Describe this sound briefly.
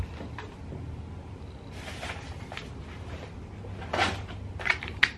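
Groceries being put away in a refrigerator: scattered knocks and clatters of items and the fridge door and shelves.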